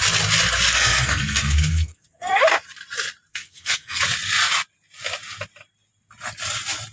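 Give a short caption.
Plastic toy excavator bucket digging and scraping through sandy soil, gritty crunching in several stretches broken by short pauses.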